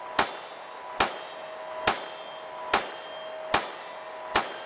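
Sig P365 XMacro 9mm pistol fired six times at an even pace, about one shot every 0.8 seconds, with a steady metallic ringing holding between the shots and after the last one.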